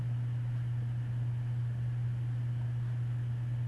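A steady low hum with an even hiss over it, unchanging throughout: the background noise of the recording, with no speech.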